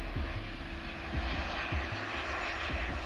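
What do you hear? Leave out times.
Jet engines of a Boeing 737-800 on short final, a steady loud rush of engine and airflow noise with a low rumble as the airliner flares and touches down.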